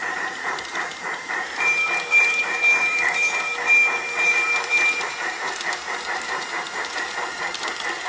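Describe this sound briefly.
Piko G-scale model steam locomotive (class 80) running, with a steady rhythm of chuffs and clicks from its sound unit and wheels on the track.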